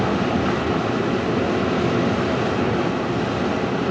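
Hurricane-force wind blowing hard and steadily, a dense rushing noise with small rises and falls in strength.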